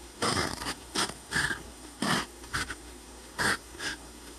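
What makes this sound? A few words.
fountain pen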